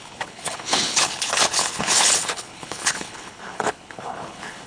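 Paper rustling and crinkling in short crackly bursts as an envelope is slit open and a card is drawn out, busiest about two seconds in.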